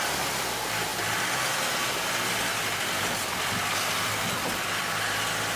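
Off-road jeep's engine running steadily, heard from inside the cab, with an even hiss over it.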